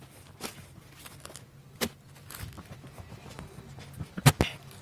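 Light handling noises from a MacBook Pro being moved on a bench: scattered small clicks and knocks, with two sharp clicks close together about four and a half seconds in, over a low steady hum.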